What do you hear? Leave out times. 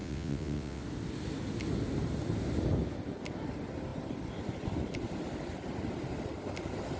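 Ocean surf breaking and washing on a beach, a steady rush with a heavy low rumble, with wind buffeting the microphone.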